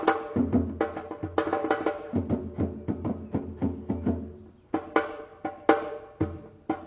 lisbon, R. de Julio de Andrade
Lisbon, Portugal, 30 June 2010, ~17:00